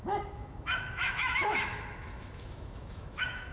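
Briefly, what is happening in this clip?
A coyote and a dog barking back and forth.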